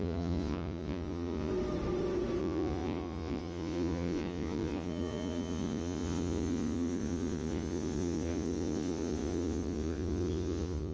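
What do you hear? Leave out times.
Red Meitetsu commuter train pulling into a station platform and braking to a stop.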